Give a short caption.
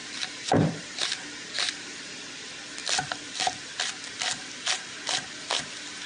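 Chef's knife chopping green onions on an end-grain wooden cutting board.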